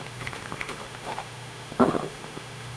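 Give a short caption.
A Pomeranian biting and chewing a wedge of watermelon held out by hand.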